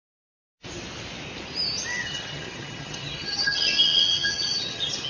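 Forest ambience: birds chirping and whistling over a steady hiss, starting just under a second in, with a fuller burst of trilling calls in the middle.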